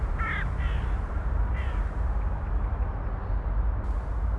Nordviertel, Essen, Deutschland - essen, thyssen-krupp, fallow ground
In einem ehemaligen Industrieareal der Firma Thyssen-Krupp nahe einem altem Förderturm. Derr klang von Krähen in dem verlassenen Gelände und in weiterer Entfernung der Klang eines ferngesteuerten Fahrzeugs mit elektrischem Motor.
Inside a formerly industrial used areal of the company Thyssen-Krupp near an old shaft tower. The sound of crows and in the distance the high pitch signal of an remote controlled electric motor car.
Projekt - Stadtklang//: Hörorte - topographic field recordings and social ambiences